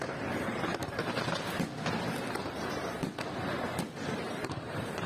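Aerial fireworks display going off: a dense, continuous crackling broken by several sharp bangs, the loudest of them about one and a half, three and three and a half seconds in.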